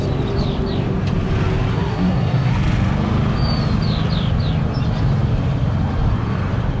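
Steady low rumble of outdoor noise, with a few short, high, falling chirps about four seconds in.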